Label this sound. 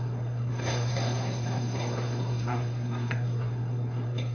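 cutlery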